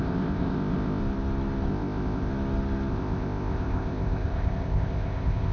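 Rusi Swish ZX125's single-cylinder 125 cc engine running at a steady high speed in fourth gear, a level drone. Wind rumbles on the microphone underneath.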